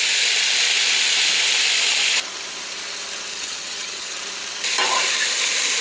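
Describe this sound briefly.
Meat sizzling in a frying pan on a two-burner camp stove, a steady hiss.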